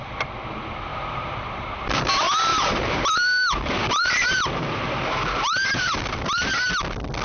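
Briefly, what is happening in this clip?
Dashcam audio inside a car skidding on a wet road: steady road and rain noise.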